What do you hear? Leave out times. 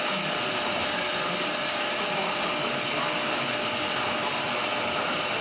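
Steady machinery noise of a net-weight pail-filling line: a constant whirring hiss with a few faint steady hums over it.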